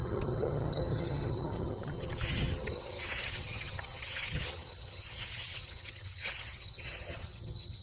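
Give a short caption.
Steady, high-pitched insect chirping with a faint regular pulse.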